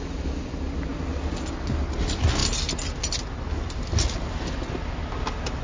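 Scania P truck's diesel engine idling steadily, heard from inside the cab, with a bout of metallic jingling and clicks about two and a half seconds in and another click a little later.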